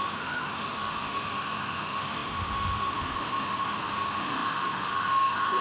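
Handheld electric hair dryer blowing steadily: a constant rush of air with a steady high whine from its fan motor.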